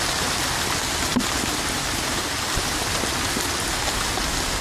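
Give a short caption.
Steady rain falling, an even hiss with scattered sharper drop taps; one tap much louder than the rest comes late on.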